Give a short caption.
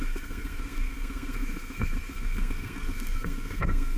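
Honda CRF250L's single-cylinder four-stroke engine running as the bike is ridden over a rough dirt trail, its pitch rising and falling with the throttle a few times, with occasional short knocks.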